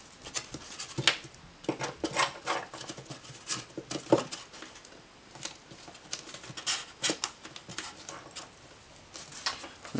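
Irregular clicks, taps and light scraping from handling a rigid mother-mold shell while cutting a silicone mold jacket with an X-Acto knife. The loudest knocks come a little over half a second in and about four seconds in.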